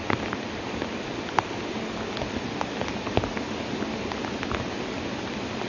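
Steady hiss of rain and flowing floodwater, with scattered sharp taps of drops landing close by.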